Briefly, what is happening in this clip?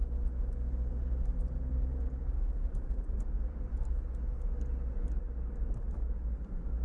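Daihatsu Copen convertible on the move, heard from inside the car: steady low road and engine rumble at cruising speed.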